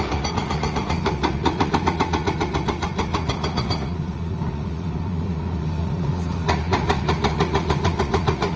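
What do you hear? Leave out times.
Tata Hitachi tracked excavator's diesel engine running steadily under load while the arm works against rock, with spells of rapid rattling knocks that come and go several times.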